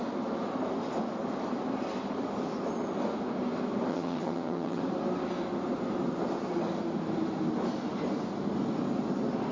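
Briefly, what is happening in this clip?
Em-type (81-704/705/706) Leningrad metro train running into the station and slowing to a stop.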